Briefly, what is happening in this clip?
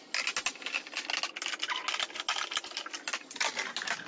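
Makeup compacts and powder jars clicking and clattering against each other as they are set down and shuffled into a vanity drawer: many small, irregular sharp taps.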